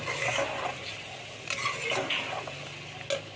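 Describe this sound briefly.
Chicken and chopped onions sizzling in oil in a metal pot while a metal spoon stirs them, scraping and clinking irregularly against the pot. The onions are being fried to cook out their rawness.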